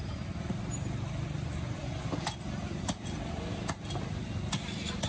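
Cleaver chopping a snakehead fish on a wooden chopping block: five sharp chops about a second apart, starting about two seconds in. Under it, a steady low engine rumble.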